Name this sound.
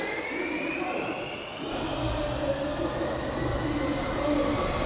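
electric motorcycle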